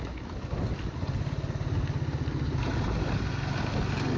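Motorcycle engine running at low road speed under the rider, a steady low pulse, getting louder about two seconds in.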